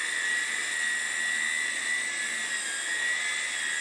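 Small Hirobo coaxial-rotor RC helicopter hovering: a steady high-pitched whine from its electric motors with the whir of the twin rotors, holding level with only slight wavers in pitch.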